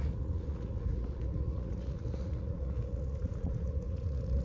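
Steady low rumble with a steady mid-pitched hum, like running machinery, and a few faint clicks.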